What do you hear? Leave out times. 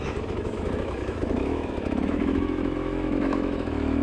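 Enduro dirt bike engine running under the rider, its revs rising and falling repeatedly as it picks its way over a rocky trail.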